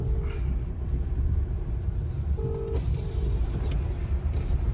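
Inside the cabin of an Isuzu V-Cross 4x4 diesel pickup on the move: a steady low rumble of engine and road noise. A faint pair of humming tones comes and goes a few times.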